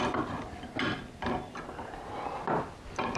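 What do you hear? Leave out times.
A steel C-clamp being fitted and screwed down to press a tight shaft coupler onto the drill press table's crank shaft. It makes irregular metal clicks, knocks and scrapes as the clamp's jaws and screw work against the cast-iron housing.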